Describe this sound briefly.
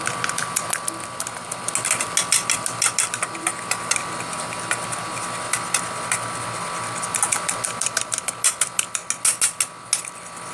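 A fork beating egg and flour into tempura batter in a bowl, the tines clicking rapidly against the bowl in runs of quick strokes with short pauses. A steady hum runs underneath.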